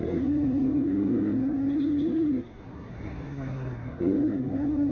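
Motorcycle engine at high revs under hard throttle, its note climbing slowly, then easing off about two and a half seconds in. The throttle opens wide again about four seconds in, and there is wind rush under it.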